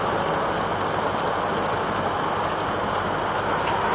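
Triumph Roadster's four-cylinder engine running steadily while the car drives along, heard from a bonnet-mounted camera under steady wind and road noise.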